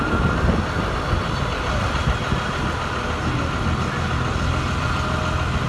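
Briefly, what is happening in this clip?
Steady engine and road rumble of a vehicle driving slowly in town traffic, heard from inside the cabin, close behind a heating oil delivery truck.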